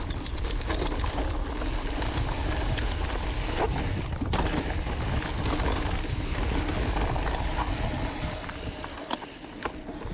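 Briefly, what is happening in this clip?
Wind rushing over the microphone of a mountain biker's camera while riding a dirt singletrack, with the tyres rolling over the dirt beneath.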